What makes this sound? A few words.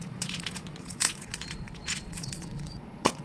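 candy tube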